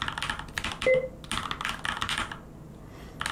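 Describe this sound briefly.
Fast touch-typing on a Keychron K2 V2 mechanical keyboard with its switches lubed, a rapid stream of key clacks.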